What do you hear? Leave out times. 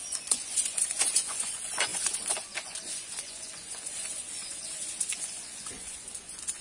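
A cast net and freshly caught fish being handled on wet mud: scattered soft taps and rustles as the fish are picked up and dropped into a metal bucket. Birds call in the background.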